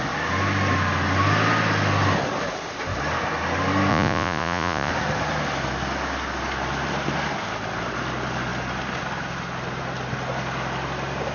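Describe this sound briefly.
Toyota Land Cruiser HDJ80's 4.2-litre turbo-diesel straight-six working under load as the truck crawls over rough, muddy ground.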